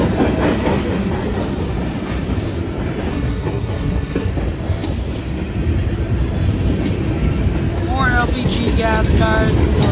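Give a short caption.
Loaded and empty freight cars of a long freight train rolling past close by: a steady rumble of steel wheels on rail, with brief squeals from the wheels now and then.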